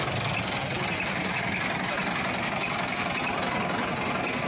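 Ford 4000 tractor's three-cylinder diesel engine idling steadily.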